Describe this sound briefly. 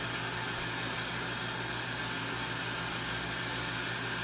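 Gas crossfire burners running with a steady rushing noise while neon glass tubing is heated in their flames for a bend, with a constant low hum underneath.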